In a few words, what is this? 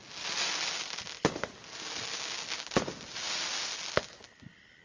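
firework cake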